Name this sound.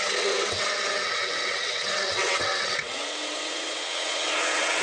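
blender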